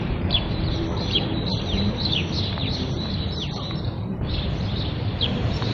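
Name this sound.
bird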